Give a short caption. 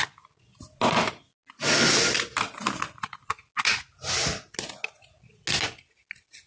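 A plastic toy pressure water gun (pichkari) being taken apart with a small screwdriver: irregular clicks, taps and knocks of hard plastic.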